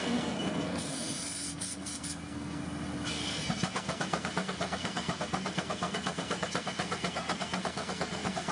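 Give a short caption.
Steam-driven circular sawmill running, belt-driven by a Case steam traction engine, with a steady high whine throughout.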